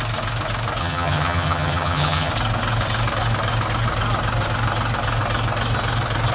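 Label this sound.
diesel engine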